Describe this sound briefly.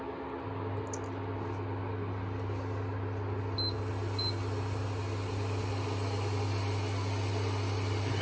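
Prestige induction cooktop switched on for testing.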